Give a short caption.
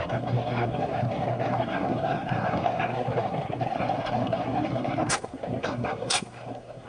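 Brastemp front-loading washing machine tumbling a wash load of bedding: a steady hum from the drum motor with wet fabric and water churning as the drum turns, and occasional short sharp clicks.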